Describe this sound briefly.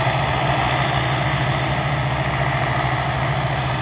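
Combine harvester running steadily while cutting and threshing rice.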